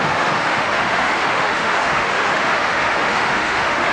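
A large audience applauding, with dense, steady clapping.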